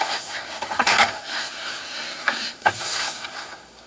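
A plastic paper trimmer and a strip of cardstock being handled and slid into place on a cutting mat, giving scraping and rubbing noises about a second in and again near the end, with a sharp click in between.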